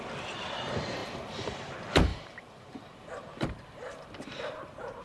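Two sharp bangs about a second and a half apart, the first louder, over a steady background noise.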